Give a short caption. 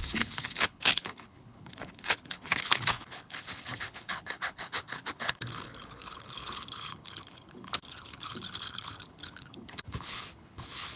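Scissors cutting through a sheet of printed paper close to the microphone: a dense run of crisp snips and paper scraping.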